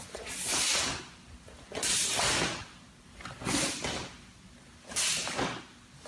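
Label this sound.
staff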